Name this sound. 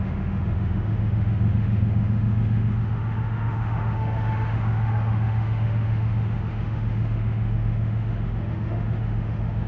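diesel locomotive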